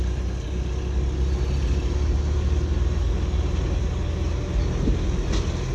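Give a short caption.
Car driving slowly along a street of interlocking concrete pavers, heard from inside the cabin: a steady low rumble of engine and tyres.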